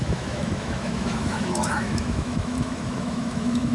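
A steady low rumble with a constant hum from a motor vehicle running nearby, with a faint voice briefly near the middle.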